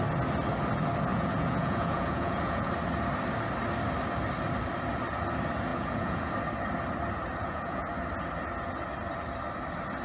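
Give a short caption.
Frecciabianca passenger train with E414 electric locomotives pulling away, a steady rumble with a faint hum slowly fading as it recedes.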